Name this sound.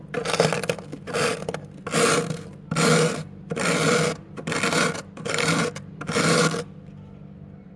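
frost scraping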